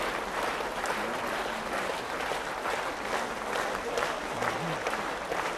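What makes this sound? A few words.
audience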